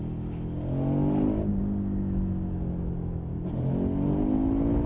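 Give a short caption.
KTM 1290 Super Adventure R's 1301 cc V-twin pulling hard through the gears, its pitch climbing and dropping sharply at each quickshifted upshift.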